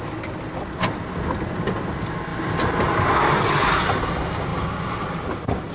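Car driving on a wet road, heard from inside the cabin: a steady low rumble with a few sharp clicks, and a swell of hiss about three seconds in.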